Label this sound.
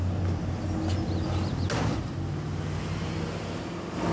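car door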